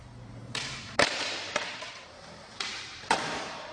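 Skateboard wheels rolling on a smooth concrete floor, broken by sharp wooden clacks of the board popping and landing during flat-ground tricks. The loudest clack comes about a second in, another about three seconds in.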